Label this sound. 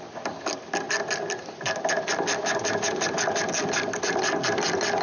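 ratchet wrench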